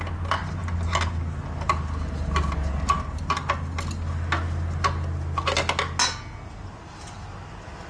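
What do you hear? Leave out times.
Hand tools and bolts clinking and tapping on metal as an automatic transmission filter is unbolted.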